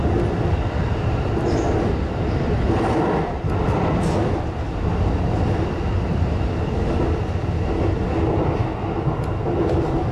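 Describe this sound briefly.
JR East E233-series electric train running along the line, heard from inside the front car: a steady rumble of wheels on the rails.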